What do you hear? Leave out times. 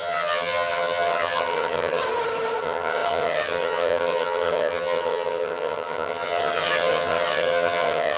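Sport motorcycle engine running at high revs.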